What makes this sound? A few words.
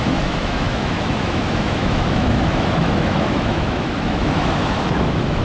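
ocean waves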